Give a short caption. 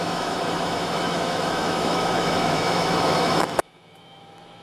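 A jet engine whining steadily, heard from inside the closed cockpit.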